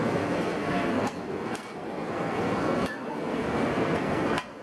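Two metal spatulas scraping and clinking against a flat oiled griddle as a thin roti is lifted and folded, over the sizzle of frying oil. The scraping comes in several strokes, with a few sharp clinks, and it drops off briefly near the end.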